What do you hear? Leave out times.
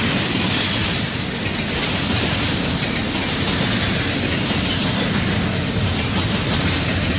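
Double-stack intermodal freight train's well cars rolling past close by: a steady low rumble of steel wheels on the rails, with the clickety-clack of wheels over rail joints and occasional sharp clicks.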